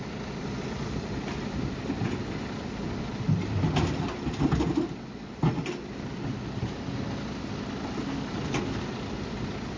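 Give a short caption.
A SANY 335 hydraulic excavator's diesel engine working under load while it digs and loads a dump truck.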